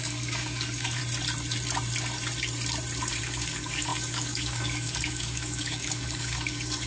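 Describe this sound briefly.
Steady running water, an even rushing flow with a low steady hum beneath it.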